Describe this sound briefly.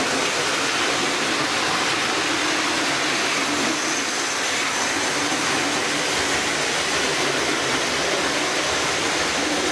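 A loud, steady rushing noise with a faint low hum underneath, even throughout with no rhythm or change.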